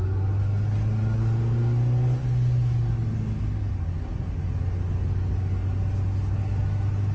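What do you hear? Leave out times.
2000 Acura Integra GSR's four-cylinder engine pulling away and accelerating, heard from inside the cabin.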